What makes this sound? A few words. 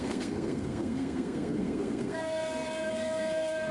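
train horn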